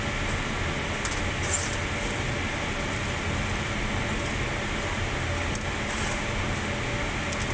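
Cremated bone fragments clicking and scraping on a stainless steel tray as a gloved hand sorts through them: a few light rattles and clicks, about one and a half seconds in and again later, over a steady machinery hum.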